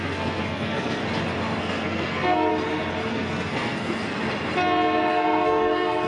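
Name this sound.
train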